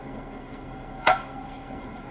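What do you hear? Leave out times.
Laptop bottom cover being pressed down onto the chassis.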